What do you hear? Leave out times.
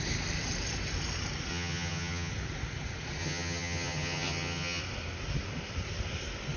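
Diesel locomotive engine running as a locomotive-hauled train rolls slowly toward the microphone.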